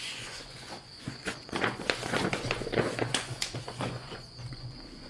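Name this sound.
book page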